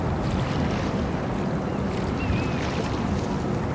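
Waterside ambience of wind on the microphone over a low, steady rumble from the port and the boats on the water. A short, faint chirp comes about halfway through.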